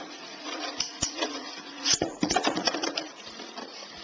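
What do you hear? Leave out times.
Two metal Beyblade spinning tops, Lightning L-Drago 100HF and Rock Aries ED145B, launched by ripcord into a plastic stadium.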